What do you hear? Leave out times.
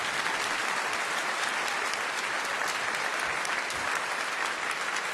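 A large audience applauding.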